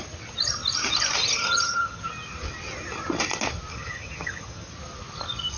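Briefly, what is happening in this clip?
Small birds chirping in short, quick series.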